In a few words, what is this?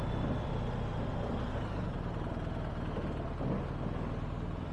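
motorcycle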